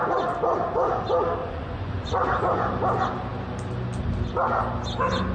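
A dog barking in three bouts of short, quick barks, with small birds chirping faintly.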